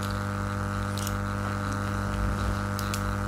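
Steady low electrical hum on the microphone line, with a few faint clicks.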